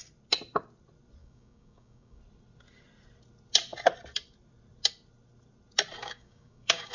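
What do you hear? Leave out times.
Metal measuring spoon scooping mushroom powder from a jar and tapping against the plastic bowl of a food processor: a string of sharp clicks and clinks in small clusters.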